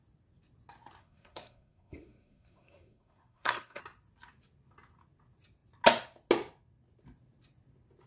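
Sharp clacks and light taps of a Traxxas pistol-grip transmitter's hard plastic housing being handled: two pairs of clacks, about three and about six seconds in, the second pair the loudest, with faint taps between.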